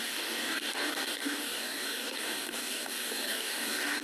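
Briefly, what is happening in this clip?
Hands splashing and rummaging in shallow, muddy floodwater while pulling debris from a clogged drain culvert, with water gurgling over a steady hiss and scattered light ticks.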